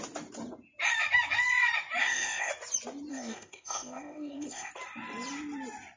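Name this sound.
pigeon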